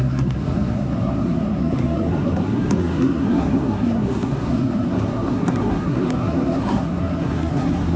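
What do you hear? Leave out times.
City bus engine and road noise heard from inside the passenger cabin while driving.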